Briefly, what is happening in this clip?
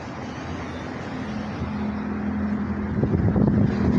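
A motor vehicle's engine running nearby, getting steadily louder, with a steady hum.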